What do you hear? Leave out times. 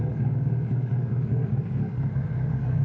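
Nissan S13's turbocharged SR20DET four-cylinder running at a steady idle through a twin-tip exhaust, an even rumble.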